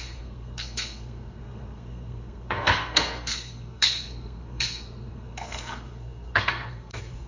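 Glass and ceramic cups clinking and being set down on a counter: about a dozen sharp clinks, each with a brief high ring, coming in irregular clusters.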